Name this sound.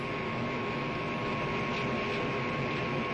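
machine noise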